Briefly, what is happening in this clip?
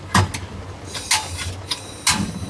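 Camp cooking gear being handled on a wooden counter.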